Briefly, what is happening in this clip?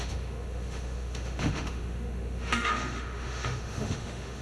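Hammer driving nails into wooden formwork boards: irregular sharp blows, some in quick runs of two or three.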